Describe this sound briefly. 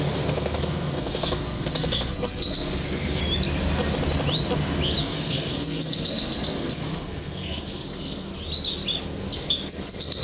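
Javan bushlark (branjangan) singing: bursts of quick, high chirps and trills, with short pauses between them, over a steady low rumble.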